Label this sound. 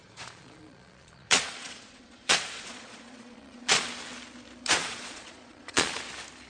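chopping tool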